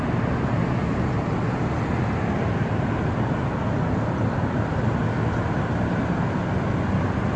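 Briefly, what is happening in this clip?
Road traffic at a wide multi-lane intersection.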